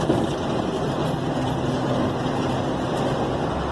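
Truck engine running while driving, heard from inside the cab: a steady drone with road noise, its low hum growing stronger near the end.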